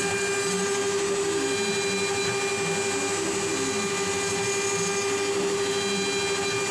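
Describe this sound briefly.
Wood-carving CNC router running: the spindle router holds a steady whine as its bit cuts a relief into a wooden panel. Under it, lower tones rise and fall in pitch as the machine's axes move.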